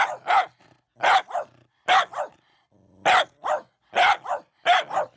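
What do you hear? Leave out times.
A Bedlington whippet cross and a Patterdale terrier barking and growling at each other.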